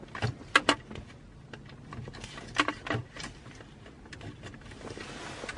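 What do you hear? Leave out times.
Several scattered sharp plastic clicks and small rattles as a wiring-harness connector's locking clip is lifted and the plug is worked off the back of a BMW E39 CD player.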